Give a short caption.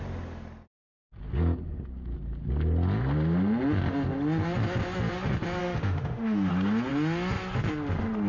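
BMW M3 F80's straight-piped twin-turbo inline-six going past hard with its pitch falling. After a brief cut it revs up and down again and again through a burnout, with the rear tyres spinning on tarmac.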